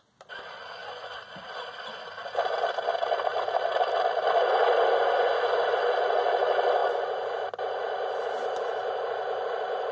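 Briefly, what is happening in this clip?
Heng Long RC tank's built-in sound unit playing an engine sound through its small speaker.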